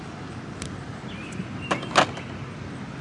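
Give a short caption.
Small plastic clicks and snaps as an action figure's hair piece is pulled off and a replacement is pressed on: a few scattered clicks.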